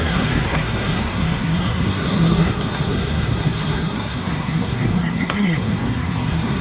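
Foam RC model plane's motor and propeller whining in flight, faint and distant, its pitch sliding down and then rising again as the throttle and distance change.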